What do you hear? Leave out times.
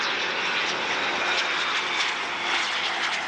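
Boeing 757's twin jet engines on final approach, growing steadily louder as the airliner comes in low and passes.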